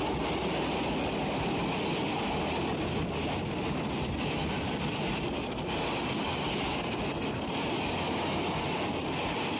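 Passenger express coaches passing close at speed, a loud, steady rush and rumble of wheels running on the rails with some clickety-clack.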